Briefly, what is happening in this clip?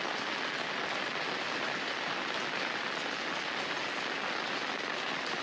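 Steady rain falling, an even hiss of drops on surfaces.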